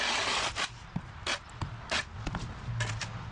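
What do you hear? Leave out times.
Shovel blade scraping across a wet concrete driveway, scooping up dirt and grass debris in a run of short, irregular strokes.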